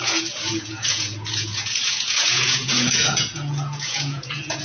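Tabletop eating noises: a thin disposable plastic glove crinkling as it is handled, with light clinks of utensils and dishes. The loudest crinkle comes about three seconds in.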